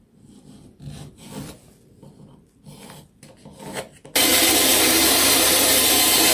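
Short, quiet scratching strokes of a marker on plywood as it traces around a tin; nearly four and a half seconds in, a bandsaw comes in suddenly, loud and steady, its blade cutting a curve through a block of wood.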